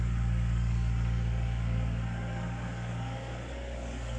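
Kato excavator's diesel engine running steadily, easing off a little in the middle and picking up again near the end.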